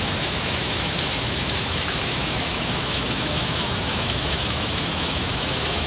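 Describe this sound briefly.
Steady, even hiss of falling water.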